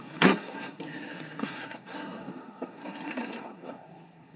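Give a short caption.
Cooking gear being handled and set out: irregular clatter, rustles and small clicks.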